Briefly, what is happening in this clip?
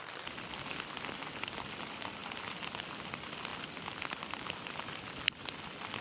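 Steady rain pattering on a tent, a dense even patter of many small drop ticks.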